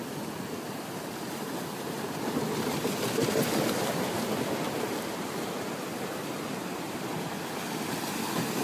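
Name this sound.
ocean waves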